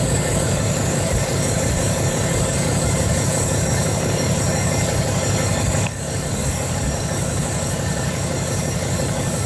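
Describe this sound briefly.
6.7 Cummins turbocharged inline-six diesel idling steadily shortly after a cold start at 1°F, heard at the exhaust tip.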